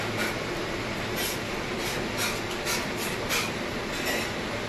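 Steady commercial-kitchen din: a low hum and rush, with a deep fryer bubbling as it fries kibbeh. Through the middle comes a run of light, sharp metallic clicks as the stainless steel bowl and skewers are handled.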